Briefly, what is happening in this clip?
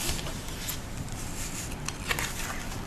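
Pages of a hardcover picture book turned by hand: faint paper rustles and light taps.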